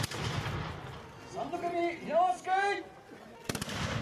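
Japanese matchlock muskets (tanegashima) firing in a volley: a sharp report right at the start with a long low rumble trailing after it, then two reports almost together near the end. Between the shots, about halfway through, a man's voice shouts.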